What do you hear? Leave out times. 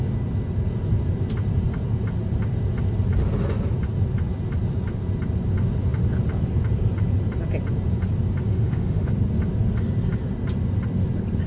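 Semi truck's diesel engine running with a steady low rumble, heard from inside the cab.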